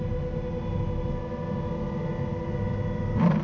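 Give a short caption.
Caterpillar 926M wheel loader's diesel engine running steadily under load while pushing a snow plow along the road: a low rumble with a steady whine of several tones.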